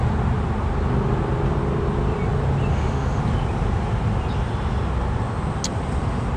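Steady low rumble of road traffic, with a brief sharp click about five and a half seconds in.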